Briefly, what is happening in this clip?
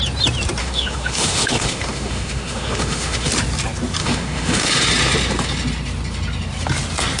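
Young chickens peeping with high, quick falling chirps and clucking. There are rustling bursts of wing flapping.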